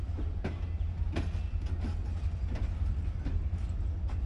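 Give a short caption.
Passenger coaches of a departing express train rolling past at close range, their wheels clicking and knocking irregularly over the rail joints above a steady low rumble.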